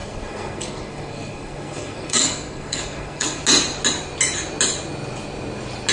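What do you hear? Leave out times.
Cutlery clinking against plates and dishes during a meal.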